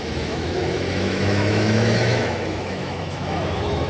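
A vehicle passing by, its engine noise swelling to a peak about two seconds in and then fading away.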